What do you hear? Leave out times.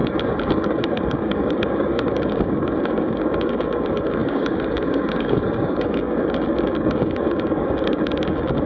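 Steady wind and road noise of a road bike ride.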